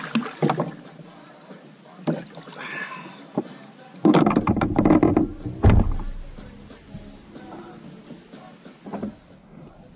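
A hooked catfish being landed and handled in a plastic kayak: knocks and thrashing against the hull, loudest for about two seconds around the middle, with a few lighter knocks earlier. Under it runs a steady high buzz of insects that fades out near the end.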